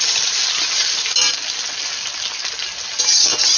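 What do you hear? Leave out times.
Sliced onions frying in hot oil in a kadhai (wok): a steady hissing sizzle, with now and then the clicks and scrapes of a metal spatula stirring them.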